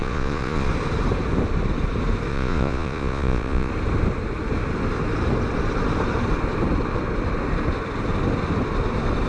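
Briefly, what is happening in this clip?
Kawasaki Versys 650's parallel-twin engine running steadily under way, mixed with wind rushing over the helmet-camera microphone and road noise.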